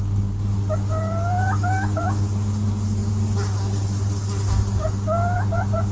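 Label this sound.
chicken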